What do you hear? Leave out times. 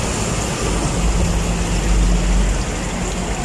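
Steady outdoor background noise.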